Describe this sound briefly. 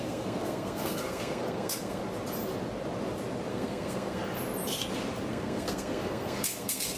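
1999 KONE inclined traction elevator running along its inclined track, heard from inside the cab.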